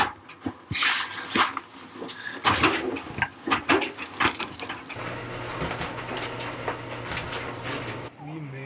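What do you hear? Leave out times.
Laundry being handled in a clothes dryer drum: rustling fabric and repeated knocks and clunks against the drum.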